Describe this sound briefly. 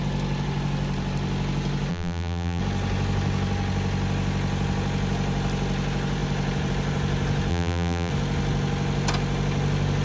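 Tractor engine running steadily as it drives a three-point-hitch post hole auger.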